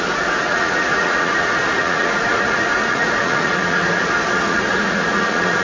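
Steady low hiss with a faint hum, the background noise of the recording, with no clicks or other events.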